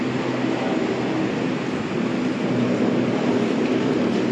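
Loud, steady rumble of vehicles with a low hum.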